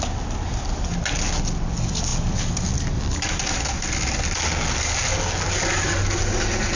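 Bare bush branches rustling and scraping against a handheld camera as it is pushed through them, thickest in the second half, over a steady low rumble of wind and handling noise on the microphone, with a few sharp clicks.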